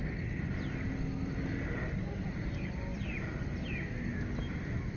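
Open-air ambience: a steady low rumble with birds calling over it, three or four short falling chirps in the middle and faint repeated high pips near the end.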